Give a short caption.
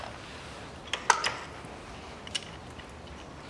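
Irregular light clicks, taps and crinkles of hand work on a spark plug change. A new Denso spark plug is handled out of its cardboard box, and a spark plug socket on a metal extension knocks and clicks in the engine's plug well.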